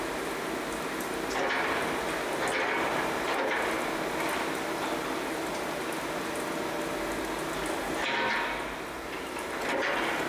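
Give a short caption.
Excavator demolishing a stone masonry wall.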